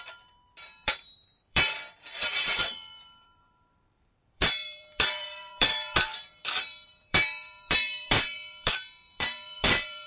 sword against sword
Swords clashing in a fight. Pure clashing sounds, created with a bastard sword (one-hand-and-a-half, forged for exhibition-fights) and a sharpening steel. Recorded on Zoom H2.
battle, clashing, combat, fight, fighting, knight, medieval, sword